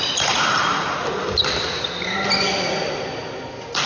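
Badminton rackets striking the shuttlecock in a rally: three sharp hits, about half a second in, at about a second and a half, and near the end, each followed by the echo of a large hall. Brief high squeaks, likely from shoes on the court floor, fall between the hits.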